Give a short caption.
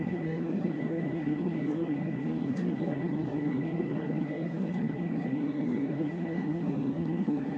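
Boeing 747-400's General Electric CF6-80C2 turbofan engines heard inside the upper-deck cabin: a loud, steady roar with a thin, steady high whine above it that holds unchanged throughout.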